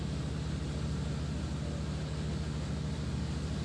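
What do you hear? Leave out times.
Engine and propeller of a light high-wing propeller airplane droning steadily in cruise, heard from inside the cabin with a rush of airflow over it.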